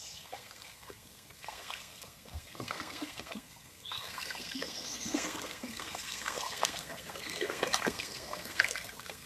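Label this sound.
kayak paddle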